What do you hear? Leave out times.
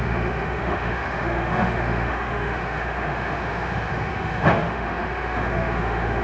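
Liebherr 936 crawler excavator's diesel engine running steadily while the machine works in loose rock.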